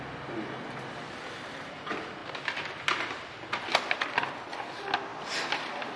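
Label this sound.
paper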